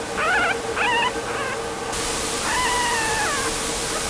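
Newborn fox kit crying faintly: a few short, wavering cries in the first second and a half, then one longer cry that rises and falls about three seconds in.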